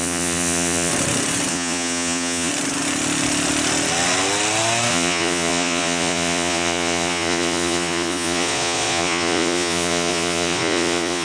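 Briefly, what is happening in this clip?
Small petrol engine of a lure-coursing lure machine running and revving up and down over and over, its pitch rising and falling as the lure's speed is varied ahead of the chasing dogs.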